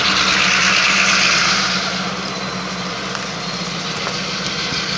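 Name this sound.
engine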